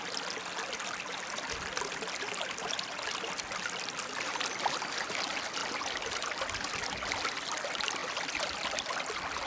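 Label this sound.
stream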